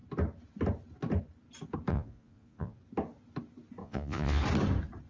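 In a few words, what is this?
cabinet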